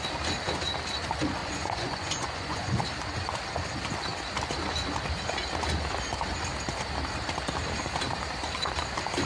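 Horse-drawn carriage on the move: a horse's hooves clip-clopping in uneven, irregular knocks over a steady rumbling background.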